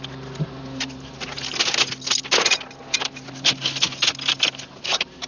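Steel load chains clanking and rattling in irregular clusters, busiest in the second half, as a load is chained down on a trailer. An engine idles steadily underneath.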